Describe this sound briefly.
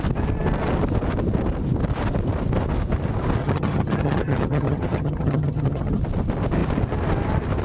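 Wind rushing steadily over the microphone of a camera on a horse-drawn chuckwagon at full gallop, with the deep rumble of the running team and wagon underneath.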